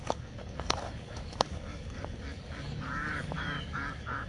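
Farmyard poultry calling: a rapid series of quacking or yelping notes, about four a second, starting about three seconds in and growing fainter.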